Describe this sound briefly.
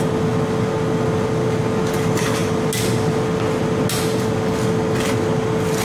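Metal spatulas scraping and tapping on the frozen steel plate of a rolled-ice-cream pan, spreading the ice cream mix thin. There are several sharp clicks.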